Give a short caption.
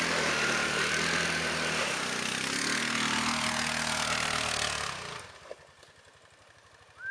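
Honda Rincon ATV's single-cylinder engine under throttle, pulling away across snow and climbing a dirt hill.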